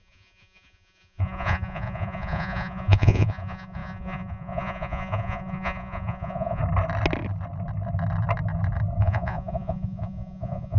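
Railway velocipede rolling along the rails, heard from on board the machine: a steady rumble from the wheels with a held ringing note and scattered sharp clicks. It comes in suddenly about one and a half seconds in, after a faint outdoor background.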